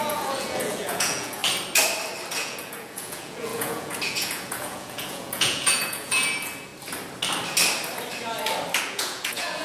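Table tennis rally: the plastic ball clicking off the paddles and bouncing on the table in a quick, uneven run of sharp ticks.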